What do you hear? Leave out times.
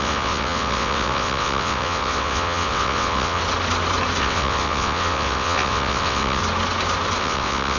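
Diesel engines of a FAW Liute dump truck and a working excavator running steadily at low speed, a constant low drone.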